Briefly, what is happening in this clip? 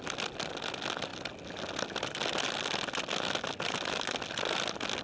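Mountain bike riding over a dirt singletrack: knobby tyres rolling on dirt and gravel with the bike's frame and drivetrain rattling over bumps, picked up through a frame-mounted camera. The noise rises and falls with the terrain.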